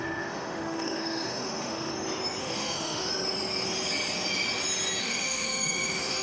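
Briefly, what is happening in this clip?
Train of 205 series commuter cars hauled by an EF81 electric locomotive rolling slowly past.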